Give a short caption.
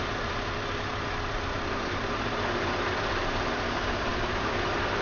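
Scania R650 V8 diesel engine running steadily at constant speed, driving the hydraulics of the Copma 1150 loader crane as the boom works.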